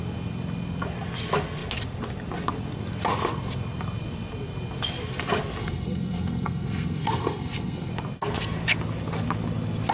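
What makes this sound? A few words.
tennis ball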